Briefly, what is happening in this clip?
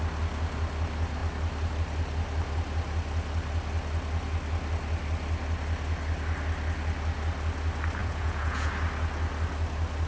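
Low, steadily pulsing rumble of an idling EMD SD40-2W diesel locomotive, whose 16-cylinder two-stroke engine beats evenly.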